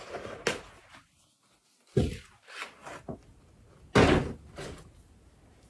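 Fabric and paper price tags rustling as a new pyjama set is handled and unpacked, with a click under a second in. Two dull thumps follow, about two seconds apart, the second the loudest.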